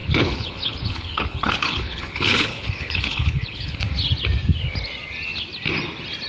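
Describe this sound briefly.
A BMX bike ridden on concrete: tyres rolling and several short knocks as it drops and lands hops.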